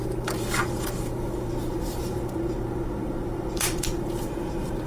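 Solenoid valve being switched on and off through a switch, giving one sharp click followed by a softer click about a third of a second later, over a steady low hum.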